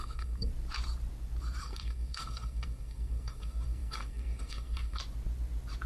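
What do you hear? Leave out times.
Irregular small clicks and scrapes of a tool twisting in the base of a full-metal airsoft M712 Broomhandle CO2 magazine as its bottom screw is undone.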